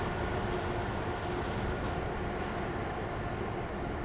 Brussel-Congres, Brussel, België - Brussel Congres Entry Hall
Entry hall of the semi-abandoned Brussel-Congres train station. Trains in the tunnels below, a creaking door leading to the tracks where workmen are working. Towards the end, the climate protesters arrive outside.
Bruxelles, Belgium, 31 January 2019